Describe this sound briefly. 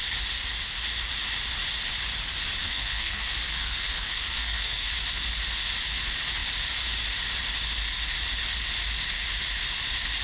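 Wind and road noise of a touring motorcycle cruising steadily, picked up by the rider's microphone in the airflow: a constant rush with a low rumble underneath.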